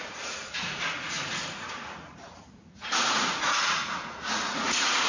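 Ceiling demolition: gypsum ceiling board being worked loose, a rush of scraping and knocking with thuds, loudest from about two and a half seconds in.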